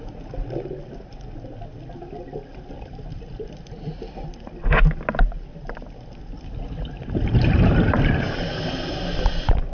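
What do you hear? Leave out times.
A scuba diver breathing through a regulator, heard underwater through a GoPro's waterproof housing.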